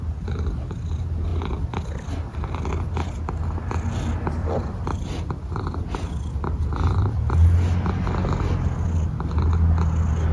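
A domestic cat purring steadily at close range while its belly is stroked, with faint clicks over it and a low thump near the end.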